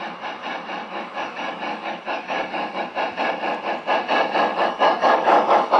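Gauge 1 (1:32) model of a class 58 steam locomotive running past, its sound unit giving a rhythmic chuffing of about five beats a second. The sound grows steadily louder as the locomotive draws alongside.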